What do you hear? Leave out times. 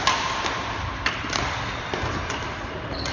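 Badminton rackets hitting a shuttlecock in a doubles rally.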